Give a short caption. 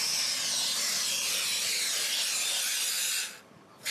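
Can of Würth expanding foam spraying through its straw nozzle.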